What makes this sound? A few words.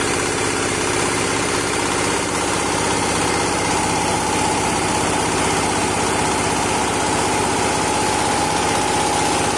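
grinder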